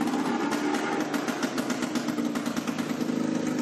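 A golf cart's 440 snowmobile engine, a two-stroke, running loudly at a fairly steady speed after being started.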